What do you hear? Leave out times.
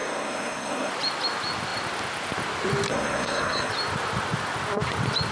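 Outdoor insect buzzing with short, high chirps now and then.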